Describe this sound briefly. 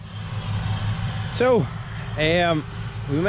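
A steady low rumble outdoors.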